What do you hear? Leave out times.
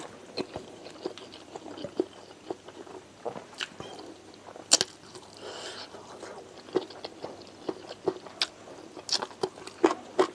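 Close-miked chewing of rice eaten by hand, with wet mouth clicks and lip smacks.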